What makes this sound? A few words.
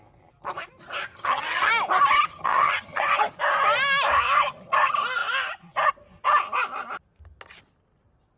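dog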